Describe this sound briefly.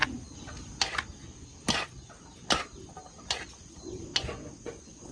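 Chopsticks and a wooden spatula knocking against a metal wok as noodles are tossed and stirred.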